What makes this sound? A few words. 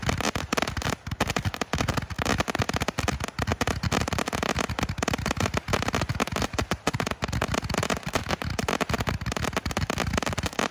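firework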